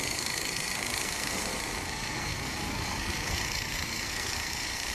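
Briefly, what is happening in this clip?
Wind rushing over the phone's microphone while moving along a road, with a steady high whine throughout.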